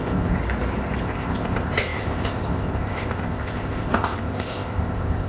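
Metal spoons and chopsticks clinking against stainless bowls and a pot during a meal, a few sharp clinks with a short ring, along with eating sounds over a steady low hum.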